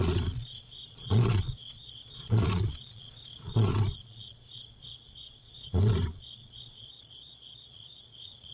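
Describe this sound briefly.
Male lion roaring: the tail of a long roar sliding down in pitch.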